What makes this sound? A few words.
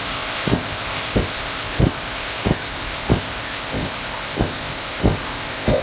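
marching beat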